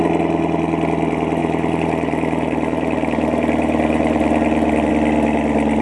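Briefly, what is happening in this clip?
Street traffic noise.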